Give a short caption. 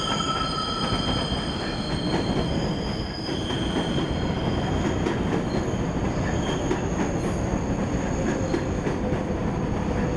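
New York City Subway 7 train (R188 cars) coming round a curve on elevated track.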